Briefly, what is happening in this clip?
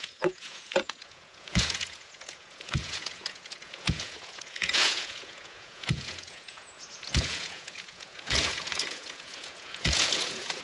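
Wood being chopped.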